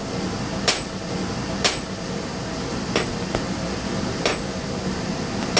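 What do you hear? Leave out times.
Hand hammer striking hot copper on a stone anvil.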